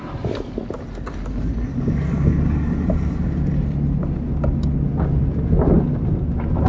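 Car engine running at low speed as it drives over a rough, rocky dirt track, with scattered knocks and clicks from the bumpy going. The engine grows louder about two seconds in.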